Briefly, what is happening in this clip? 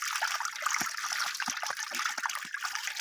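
Water splashing and pouring into a metal basin as a catch of small fish, mangur catfish among them, is tipped out of a woven bamboo basket, the fish thrashing in the water.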